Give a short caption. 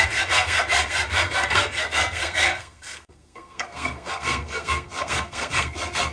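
Steel hand file scraping back and forth across a checkered steel face held in a bench vise.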